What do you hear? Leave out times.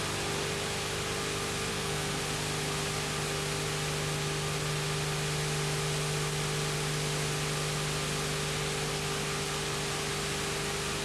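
Steady hiss with a steady low electrical hum under it: the background noise of an old analogue videotape recording.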